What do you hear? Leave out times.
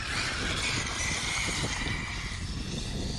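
Arrma Mojave 8S RC short-course truck's brushless electric motor whining as it drives through tall grass, its pitch rising and falling with the throttle over a steady low rumble.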